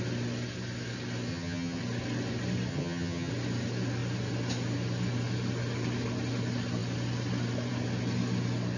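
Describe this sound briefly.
Electrolux Turbo Economia LTD06 top-load washing machine running mid-cycle.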